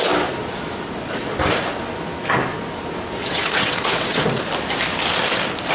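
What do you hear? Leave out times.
Handling of packaging in a cardboard box.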